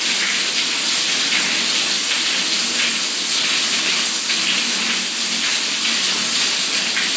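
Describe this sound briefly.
Shower spray running steadily, a continuous water hiss.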